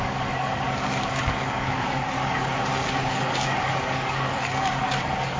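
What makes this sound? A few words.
plastic bag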